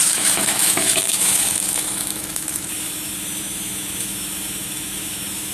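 Wheat-flour batter flatbread sizzling in desi ghee on a hot tawa, crackling at first and settling to a quieter, steady hiss about two and a half seconds in.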